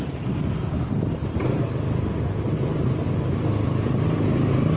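Motorcycle engine running as it rides slowly along a street, with road and traffic noise around it. The engine hum grows a little louder in the second half.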